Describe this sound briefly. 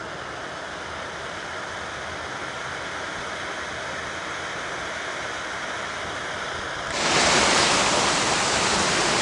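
Small gas canister stove burning under a pot, a steady hiss.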